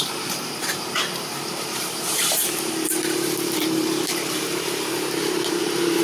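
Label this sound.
engine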